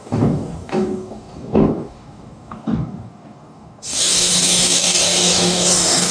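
The heavy stainless-steel door of a steam retort sterilizer is swung shut, giving four metal clunks. About three and a half seconds in, a loud steady hiss of steam starts suddenly, with a low steady hum under it.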